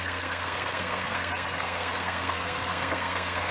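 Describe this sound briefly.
David Brown 50 ITD crawler tractor's diesel engine running steadily as it pulls a four-furrow drag plough through the soil. It grows gradually louder as the crawler draws near.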